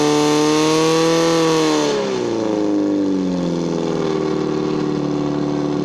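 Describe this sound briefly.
Portable fire pump's engine idling steadily.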